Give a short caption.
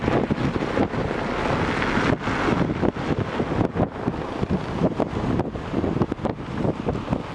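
Wind buffeting the microphone over the road noise of a moving car, in a steady, gusty rush with no clear rhythm.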